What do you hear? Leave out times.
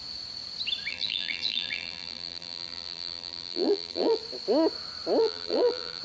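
Six loud owl hoots in quick rhythm, each rising and falling, in the barred owl's hooting pattern, used as a turkey locator call to make a gobbler answer. Short bird chirps come just before and just after, over a steady high insect whine.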